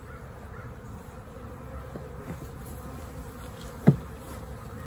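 Honeybees buzzing around an opened hive, a faint steady hum. One sharp knock sounds about four seconds in.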